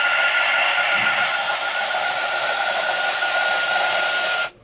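Horikawa tin toy missile robot's battery-powered motor and gear mechanism whirring steadily with a high tone. It cuts off suddenly near the end, when a hand switches the toy off.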